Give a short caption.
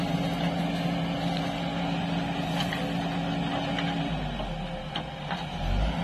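Diesel engines of a JCB tracked excavator and a JCB 3DX Plus backhoe loader running steadily under working load while digging.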